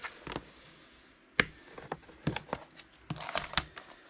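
Hands handling a translucent plastic storage case and leafing through papers in plastic sleeves: scattered clicks and soft crinkling, with one sharp click about one and a half seconds in.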